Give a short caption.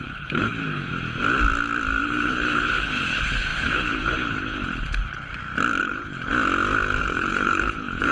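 Motocross dirt bike engine under hard riding, its revs rising and falling over and over, with a few brief drops off the throttle, heard from the rider's helmet.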